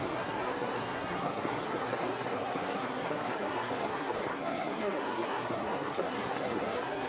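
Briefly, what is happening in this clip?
Steady, even rushing noise that does not change, with no distinct calls or knocks in it.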